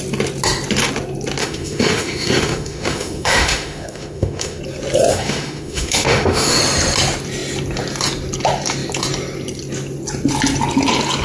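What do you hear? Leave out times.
Fork clinking and scraping against a bowl of noodles, with scattered sharp clicks and knocks.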